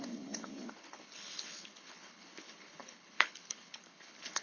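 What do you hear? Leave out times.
Ginger kitten eating from a plastic bowl: a scatter of small chewing and crunching clicks throughout.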